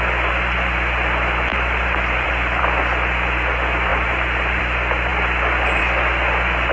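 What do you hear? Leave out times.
Open Apollo 15 air-to-ground radio channel with no voice on it: a steady hiss over a low hum.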